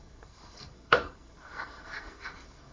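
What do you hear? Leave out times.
A bench chisel scraping a plywood block by hand.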